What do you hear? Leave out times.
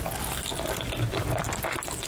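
Close-miked crunching of crispy-skinned spicy fried chicken, the crust crackling sharply and irregularly as pieces are pulled apart, bitten and chewed.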